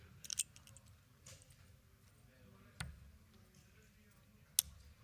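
Steel-tip darts hitting a Winmau bristle dartboard: a few sharp single thuds a second or two apart, the loudest about four and a half seconds in, over low room noise.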